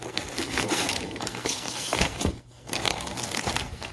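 Plastic poly mailer bag crinkling and rustling as it is torn open and handled, with a brief lull about two and a half seconds in.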